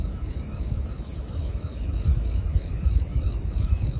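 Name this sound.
insect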